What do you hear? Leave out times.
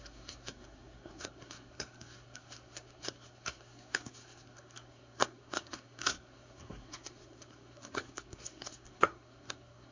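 Cut-out paper doll and paper clothing pieces being handled.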